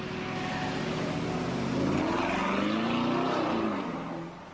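Porsche Cayenne's engine accelerating past, the note climbing in pitch and growing louder about halfway through, then falling away.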